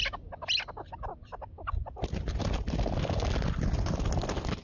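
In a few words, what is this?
partridge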